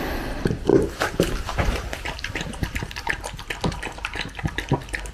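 Small white terrier lapping a thin dog smoothie from a bowl: quick wet lapping clicks, about three or four a second, starting after a single knock about half a second in.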